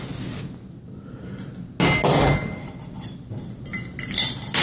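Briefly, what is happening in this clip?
Metal clinks and knocks as the unbolted motor of a Patton U2-1487 fan is pulled apart by hand.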